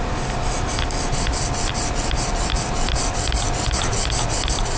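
Small single-bevel bonsai knife (kogatana) being sharpened on a wet whetstone: quick back-and-forth strokes of steel scraping across the stone, about five a second, starting about half a second in. Only the one bevel is ground, to bring back the edge of a blade that has chipped.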